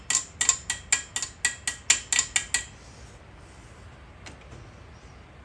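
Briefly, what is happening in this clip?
Hand socket ratchet clicking in quick, even strokes as a bolt on the cylinder head is turned.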